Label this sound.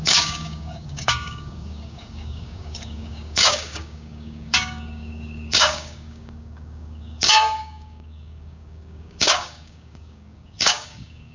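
BB pistol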